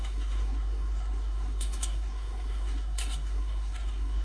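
Computer keyboard keys clicking in a few short runs as words are typed, over a steady electrical mains hum.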